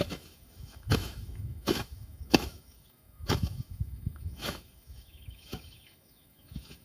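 Hand hoe chopping into soil and weeds: about nine sharp strikes, roughly one a second, as the weeds between the crop rows are cut out.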